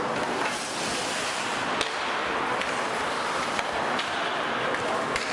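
Live ice hockey game sound in a rink: a steady wash of crowd noise and skates scraping the ice, broken by a few sharp clacks of sticks and puck, about two seconds in, twice near four seconds and once after five seconds.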